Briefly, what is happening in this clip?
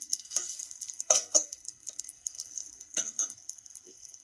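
Sausage patties sizzling in a stainless steel frying pan, a steady high hiss. Several sharp metal clinks of a fork against the pan break in at irregular moments.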